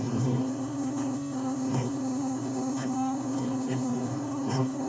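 Small electric motor rig running with a steady electrical hum made of several even tones, and a few faint ticks.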